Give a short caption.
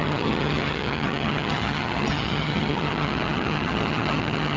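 Creek water spilling over a low concrete mill dam: a steady rushing wash, with some wind on the microphone.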